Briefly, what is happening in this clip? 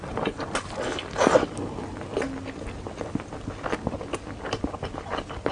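Biting into and chewing a crispy fried beef meat pie: crunching bites and wet chewing.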